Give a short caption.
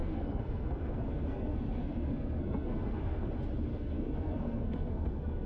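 Class 205 'Thumper' diesel-electric multiple unit under way: the steady drone of its English Electric four-cylinder diesel engine with rail running noise, broken by scattered sharp clicks of the wheels on the track.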